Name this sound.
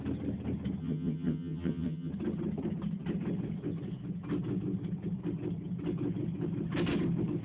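car engine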